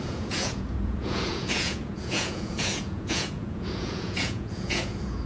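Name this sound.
spray can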